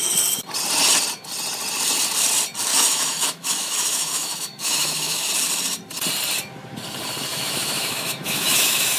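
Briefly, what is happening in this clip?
Turning tool cutting into wood spinning on a lathe: a rough, rasping scrape that breaks off and starts again abruptly many times.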